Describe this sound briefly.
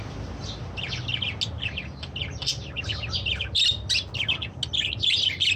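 Caged lovebirds and budgerigars chirping, many quick high chirps in runs that pause briefly.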